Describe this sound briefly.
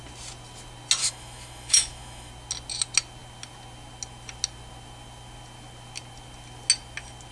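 Brake lever and pivot pin clicking against a motorcycle brake master cylinder as they are handled and fitted: a handful of sharp metal clicks and taps.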